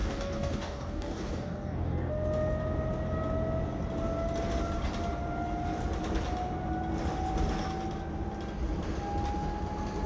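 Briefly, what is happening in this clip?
Inside a 2011 New Flyer DE60LF diesel-electric hybrid articulated bus under way: a steady low engine and road rumble with rattles and knocks from the body.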